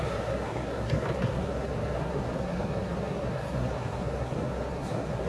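Diesel engines of JCB backhoe loaders running steadily while the machines work, with a few short knocks about a second in.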